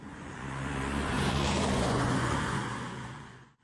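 A road vehicle passing close by, its engine hum and tyre noise swelling to a peak about two seconds in and then fading away.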